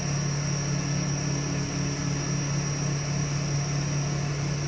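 Heavy construction equipment engine running steadily at a constant speed, a low hum with a thin, steady high-pitched whine above it.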